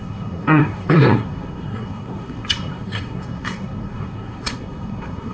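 A person chewing a mouthful of food, with soft wet mouth clicks and smacks spread through. Two short vocal sounds, like a throat-clearing hum, come just over half a second in.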